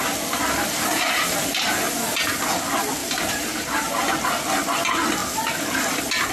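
A utensil stirring and scraping in a cooking pot, irregular clinks and scrapes over a steady hiss of cooking.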